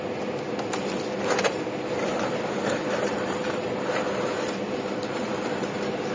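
A 1.9-scale RC rock crawler driving over rubble: a steady electric-motor whine with scattered clicks and knocks as the tires and chassis meet the rocks.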